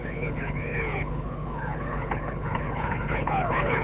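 Several shrill voices calling and shouting at once, short rising-and-falling cries overlapping one another, over a steady low hum from the old film soundtrack.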